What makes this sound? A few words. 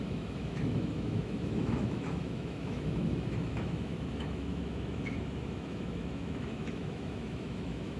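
heavy machinery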